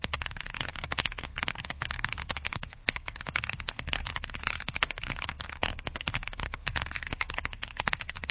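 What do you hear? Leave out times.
Fast, continuous typing on a GMMK Pro aluminium-cased mechanical keyboard: a rapid stream of keystroke clacks.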